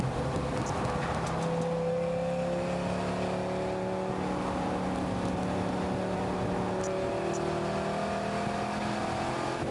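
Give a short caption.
Dodge Ram SRT-10's 8.3-litre V10 running hard on track, heard from inside the cab.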